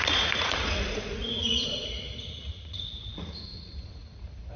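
A couple of last hand claps near the start, then a few short high squeaks of basketball shoes on the sports-hall floor, fading to the hum of a quiet hall.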